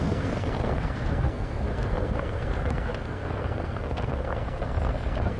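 Steady street traffic noise: vehicles running, a low rumble under a broad hiss, with a few faint clicks and knocks.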